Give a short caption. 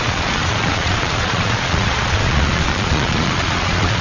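Heavy rain falling steadily onto flooded fields and a thatched roof, a constant hiss, with low thunder rumbling underneath that swells a few times.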